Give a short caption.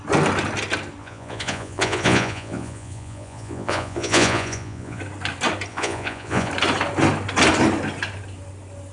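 Komatsu PC200 excavator's diesel engine running steadily under load while its bucket smashes into a house.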